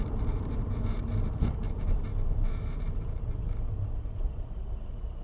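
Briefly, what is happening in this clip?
Engine and road noise heard inside a Subaru BRZ's cabin as the car drives and slows down, with a steady low engine drone.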